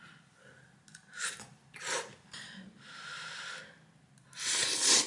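Instant cup noodles being slurped and eaten: a few short slurps, a longer slurp of about a second around two and a half seconds in, and the loudest slurp about four and a half seconds in.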